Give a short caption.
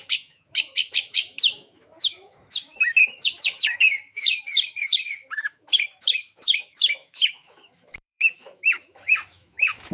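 Long-tailed shrike singing in full voice.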